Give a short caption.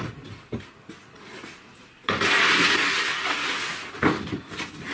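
Workshop sounds.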